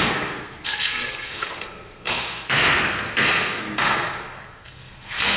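Recurve and traditional bows being shot: about seven sharp thwacks of bowstrings released and arrows striking targets, each followed by a long echo in a large hall.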